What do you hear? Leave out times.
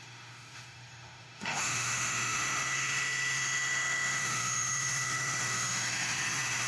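Electric motor and hydraulic pump of a converted 6-ton electric log splitter running under power to drive the ram.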